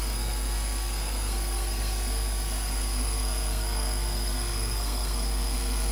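Steady electrical mains hum with a buzz of many evenly spaced overtones, unchanging throughout: background hum picked up in the recording.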